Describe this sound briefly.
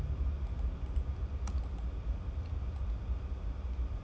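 Scattered computer keyboard and mouse clicks, a few at a time at irregular intervals, over a steady low hum.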